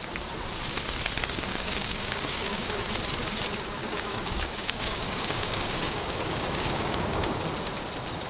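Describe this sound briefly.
Forest ambience of insects chirring steadily at a high pitch, over a soft even background hiss with a few faint ticks.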